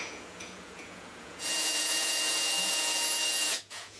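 A few light clicks as a small brass part is set down on a brick. Then a small benchtop metal lathe (Optimum TU 2304) runs with a steady whine for about two seconds and cuts off sharply.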